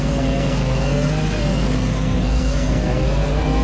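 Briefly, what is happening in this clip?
New Holland Kobelco E 50.2 mini excavator's diesel engine running steadily under work load, with a hydraulic whine that rises and falls as the arm and bucket move. A few short knocks from the bucket working the ditch.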